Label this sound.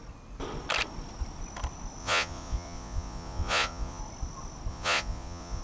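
camera shutter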